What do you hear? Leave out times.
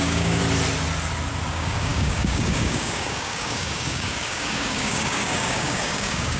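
Vehicles passing one after another on a rain-wet road, tyre hiss swelling and fading as each goes by.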